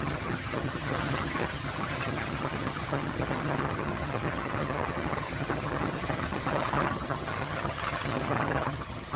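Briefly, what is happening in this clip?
Rough sea in a gale: waves breaking and surging against a rock-armour breakwater.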